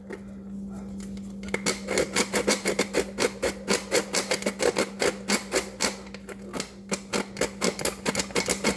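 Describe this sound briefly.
Old metal flour sifter clicking rapidly as its mechanism is worked, sifting powdered sugar.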